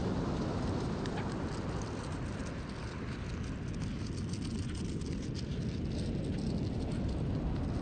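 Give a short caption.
Wind rumbling on the microphone over the wash of breaking surf, a steady low noise.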